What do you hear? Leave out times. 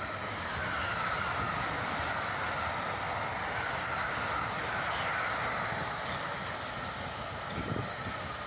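An electric freight locomotive and a long intermodal train of trailer-carrying wagons passing at speed.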